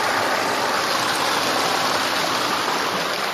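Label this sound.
water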